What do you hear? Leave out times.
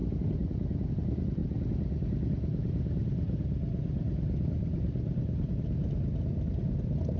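Motorcycle engine running on the road, heard from the handlebar with wind and road noise.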